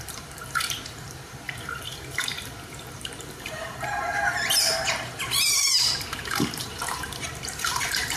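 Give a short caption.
Water scooped by hand and trickled over a baby monkey's head into a plastic basin: irregular splashing and dripping.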